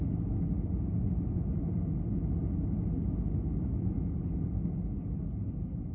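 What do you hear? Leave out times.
An airliner's engines and wheels heard from inside the cabin during the landing rollout.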